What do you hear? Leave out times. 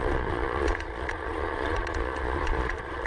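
Steady rush of wind and tyre noise from a road bike riding at about 40–45 km/h, with low wind buffeting on the microphone.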